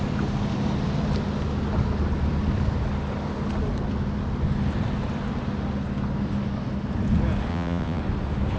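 Boat engine running steadily, a constant low hum, with wind noise on the microphone and water noise around the boat.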